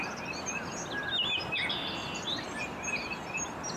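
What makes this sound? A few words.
birds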